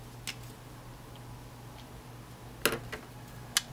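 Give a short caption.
A few sharp clicks over a steady low hum.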